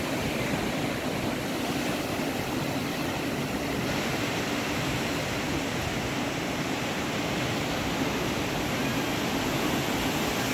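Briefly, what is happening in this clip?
A steady, deep rush of wind buffeting the microphone, mixed with the wash of breaking surf.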